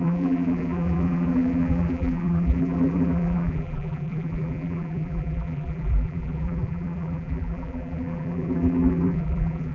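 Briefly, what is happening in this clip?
2014 Subaru BRZ's flat-four boxer engine through a Corsa cat-back exhaust and Corsa intake, heard from inside the cabin.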